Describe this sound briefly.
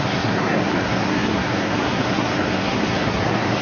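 Large river waterfall (Mesa Falls) heard close up: a loud, steady, even rush of falling and churning water.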